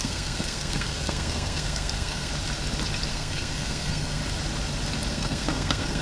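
A battered fish fillet deep-frying in hot oil at about 170 °C in an electric deep fat fryer, just after being lowered in. The oil makes a steady sizzle scattered with small crackles and pops.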